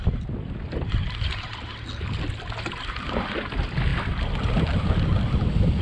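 Wind buffeting the microphone in uneven gusts, with water lapping at a small boat's hull.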